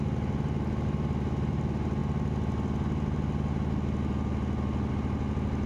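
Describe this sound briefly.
A motor vehicle engine idling steadily, a low, even hum that does not change.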